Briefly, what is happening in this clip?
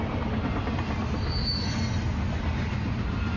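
Double-stack intermodal well cars of a freight train rolling past: a steady, loud noise of steel wheels on rail.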